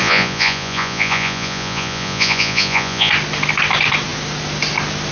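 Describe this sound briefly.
Typing on a computer keyboard.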